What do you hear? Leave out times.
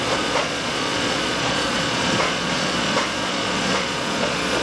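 Air-conditioner compressor in a homemade ice-maker running steadily under load, with a loud, even hiss over its hum, as refrigerant is let in through the low-side gauge and charging hose.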